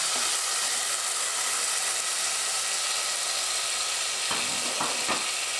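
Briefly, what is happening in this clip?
Oil sizzling steadily in a clay pot as chopped tomato, shallots and green chillies fry for a curry tempering.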